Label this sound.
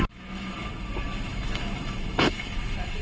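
vehicle horn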